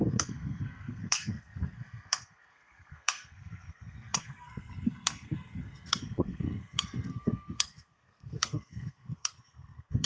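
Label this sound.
clicking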